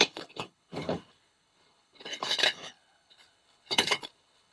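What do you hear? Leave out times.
Stones clinking and knocking against each other in an irregular series of sharp hits as they are handled and set in place.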